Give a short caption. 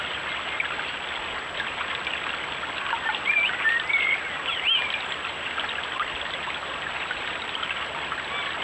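Shallow stream running steadily over stones, a constant even rush of water.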